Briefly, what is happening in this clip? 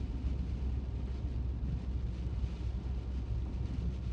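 Heavy rain falling on the roof of a moving van, heard from inside, over a steady low engine and road rumble.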